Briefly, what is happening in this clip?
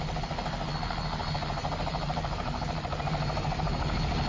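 Light two-bladed helicopter's rotor and engine running as it comes in low to land, growing louder as it nears and settles onto the ground.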